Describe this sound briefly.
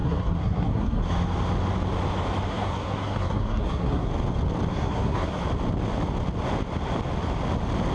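BMW K75 three-cylinder motorcycle running steadily at road speed, its engine note under a constant rush of wind buffeting the microphone.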